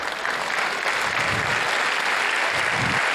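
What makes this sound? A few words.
applause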